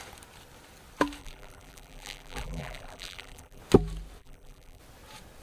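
Three sharp knocks of wood striking wood, each with a short hollow ring, as logs and poles are set down and knocked together. A campfire crackles faintly underneath.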